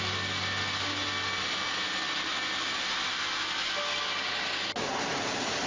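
Sawmill machinery cutting wood: a steady, hissing rush of sawing noise that breaks off abruptly about five seconds in and resumes at once.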